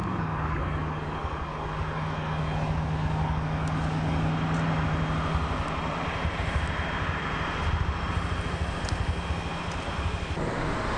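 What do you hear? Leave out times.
Bugatti Chiron's quad-turbocharged W16 engine on the road.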